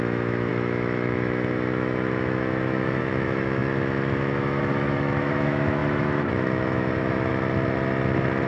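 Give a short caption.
Bajaj RS200's single-cylinder engine running under way, its revs rising and falling with several sudden steps in pitch as it shifts through the gears. A metallic rattle comes from the loose rear number plate.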